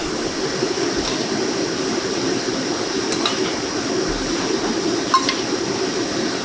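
Steady hum of a kitchen's ventilation fans, with a few light clinks of a metal spoon against a metal bowl. The loudest clink comes about five seconds in and rings briefly.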